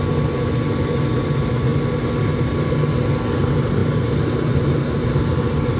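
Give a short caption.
Furnace running with a steady hum and rush. It keeps firing with the cabinet temperature near 260 to 300 degrees, far past its high limit setting of 150, the sign that the high limit switch is not opening.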